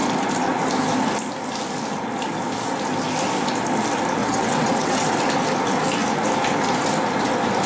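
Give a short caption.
Water running steadily into a salon hair-washing basin, splashing over hair as it is rinsed.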